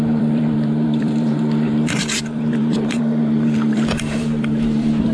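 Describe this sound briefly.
Boat motor running with a steady hum.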